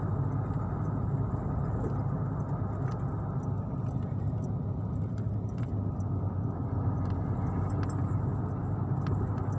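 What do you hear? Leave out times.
Steady engine and road noise of a moving vehicle heard from inside the cabin, a constant low hum with faint scattered ticks and rattles.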